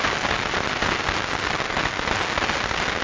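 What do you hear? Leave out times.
A large dinner audience applauding steadily.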